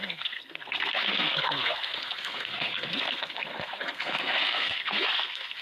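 Pond water splashing and sloshing in uneven bursts as people wade chest-deep and handle a fishing net and fish.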